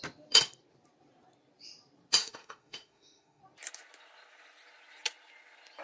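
A table knife clicking and clinking against the cake tray and plates while frosted chocolate cake is cut: a handful of short, sharp clicks, with a brief ring after a couple of them.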